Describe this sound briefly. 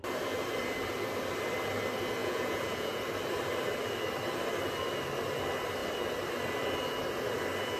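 Electric hand mixer with dough hooks running steadily at one speed, kneading bread dough in a bowl.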